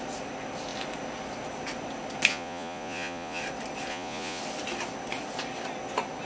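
Small clicks and scrapes of a kitchen knife working against a spear squid mantle on a wooden cutting board, with one sharper tap about two and a half seconds in. A faint steady hum runs beneath.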